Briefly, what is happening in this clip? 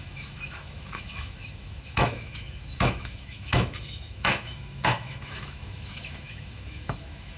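A heavy cleaver chopping boiled poultry through meat and bone on a round wooden chopping block.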